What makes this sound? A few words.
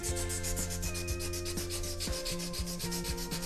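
marker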